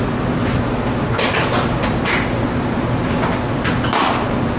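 Kitchen background noise: a steady low hum with a handful of sharp knocks and clicks scattered through it, the loudest about four seconds in.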